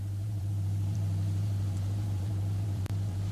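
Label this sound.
boat engine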